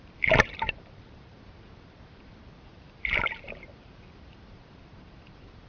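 Two brief splashes heard from underwater, about half a second in and just under three and a half seconds in, each made of a few quick strokes: bait (corn kernels and cat kibble) landing on the pond surface above the camera.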